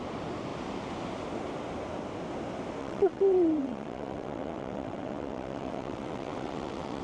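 White-water rapids of a stream rushing steadily down a stone channel. About three seconds in, a short, loud cry falling in pitch cuts through once.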